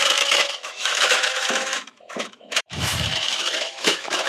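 RC stunt car's electric drive motor whining as its wheels grind and rattle over iron rods and gravel. Near the middle the sound drops out briefly, then comes back with a few sharp knocks.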